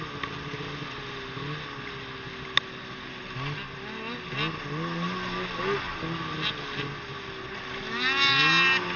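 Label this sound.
snowmobile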